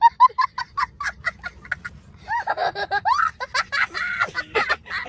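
A young child laughing hard: a quick run of short, high laughs, about four or five a second, then longer squealing laughs that rise and fall.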